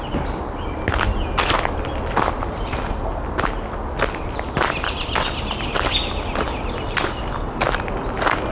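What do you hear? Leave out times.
Footsteps crunching on a gravel path at a steady walking pace, each step a short sharp crunch.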